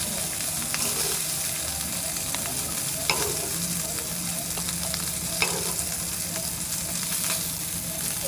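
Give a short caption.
Hilsa fish pieces sizzling steadily in hot oil in a karahi, done frying and being lifted out.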